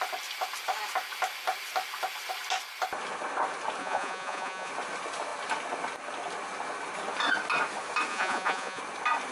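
A kitchen knife slicing cucumber on a wooden cutting board, quick taps about four a second. About three seconds in this gives way to a steady hiss from the gas stove and the pot boiling on it, with a few sharp clicks of chopsticks against a rectangular omelette pan as oil is wiped round it with paper towel.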